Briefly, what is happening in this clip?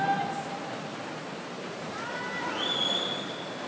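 Spectators yelling to cheer on a swimmer, with long drawn-out shouts over the steady wash of noise in a pool hall.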